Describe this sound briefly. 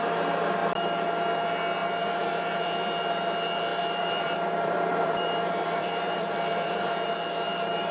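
Table saw and its overhead dust collector running: a steady whir with a constant hum.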